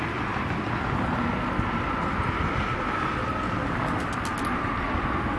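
Empty covered grain hopper cars of a freight train rolling away along the track: a steady rumble of steel wheels on rail with a faint high, slightly falling wheel squeal.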